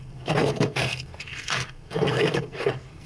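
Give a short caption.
Freezer frost and ice crunching.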